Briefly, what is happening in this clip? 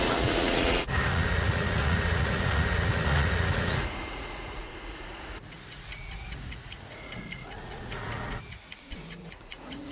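Cordless stick vacuum (Dyson V8 Animal) motor running with a high whine over a hiss, in a series of stretches cut off by sudden breaks, each spinning back up with a rising whine.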